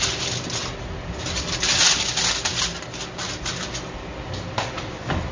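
Aluminum foil crinkling as it is pressed and tucked down over a baking pan, in irregular crackling bursts, the loudest about two seconds in, with a few sharp clicks near the end.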